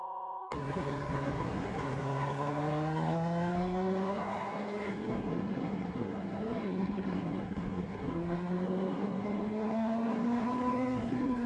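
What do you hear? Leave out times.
2004 Yamaha R1's inline-four engine running under the rider.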